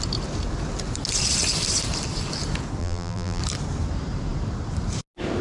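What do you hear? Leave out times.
Wind rumbling on the microphone, with a few sharp clicks and brief rustles of a spinning rod and reel being handled.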